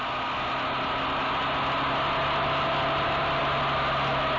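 Motorcycle engine running at a steady cruise, heard from on board the moving bike with wind rushing over the microphone, slowly growing louder.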